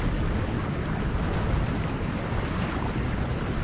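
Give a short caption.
Steady rushing of a flowing river, with wind buffeting the microphone in a low, uneven rumble.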